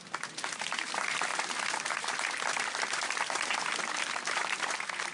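Audience applauding: a dense round of clapping that starts at once, swells, and begins to thin out near the end.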